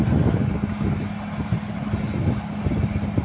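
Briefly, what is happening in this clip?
Caterpillar D6R crawler bulldozer's diesel engine running steadily under load as it pushes soil with its blade, over the irregular clatter of its steel tracks.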